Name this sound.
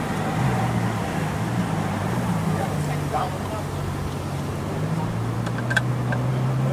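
car engine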